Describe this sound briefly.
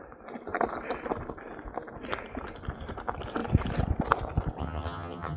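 Mountain bike rolling fast down a loose gravel track: tyres crunching over stones and the bike clattering over bumps in quick irregular knocks.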